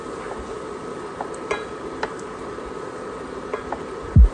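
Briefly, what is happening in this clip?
Garlic sizzling in oil in a cast-iron skillet on an induction cooktop, over the hob's steady buzzing hum, with a few light taps of a silicone spatula against the pan.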